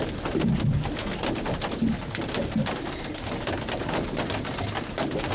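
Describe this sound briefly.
Steady rain.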